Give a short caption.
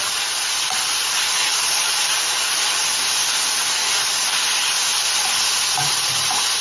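Chopped greens (keerai) stir-frying in a kadai: a steady sizzle.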